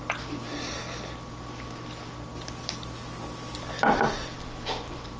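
A small glass Tabasco bottle shaken over a bowl of fried rice, giving a few light clicks and taps, then a sharp double knock about four seconds in as the bottle is set down on the wooden table.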